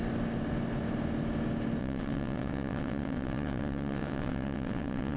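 Engine and road noise of a tour van heard from inside its cabin while driving: a steady drone with a constant low hum running through it.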